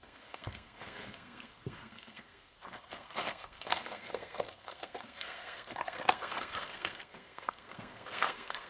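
Old carpet being pulled up from the edge of the floor, its woven mesh backing scraping and crackling in irregular bursts, then fingers rubbing over the rough backing.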